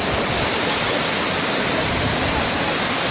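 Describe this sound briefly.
Sea surf breaking and washing over the shallows, a steady rushing hiss.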